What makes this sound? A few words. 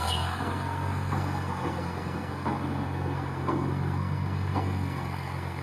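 tractor engine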